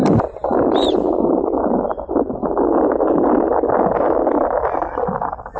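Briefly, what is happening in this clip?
Indistinct voices of several people calling out, no clear words, over a rough steady background.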